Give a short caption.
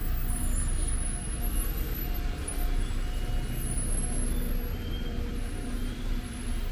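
Slow city street traffic: bus and car engines running, a steady low rumble.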